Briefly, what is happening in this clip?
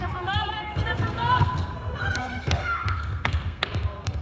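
Futsal ball being kicked and bouncing on a sports-hall floor, sharp thuds echoing in the hall, with players and spectators calling out.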